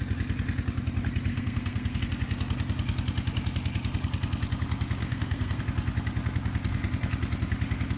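An engine running steadily with a fast, even pulsing beat.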